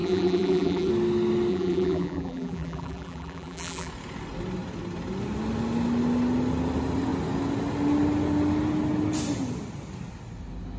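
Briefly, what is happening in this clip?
Rear-load garbage truck working its packer.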